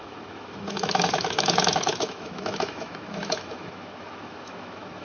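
Sewing machine stitching a fabric strip onto a seam: a quick run of fast, even clicks from about a second in, then a few short stitching bursts that stop before four seconds.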